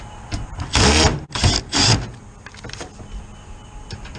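Cordless power driver run in three quick bursts about a second in, the first the longest and loudest, driving screws. Light clicks and handling noise follow.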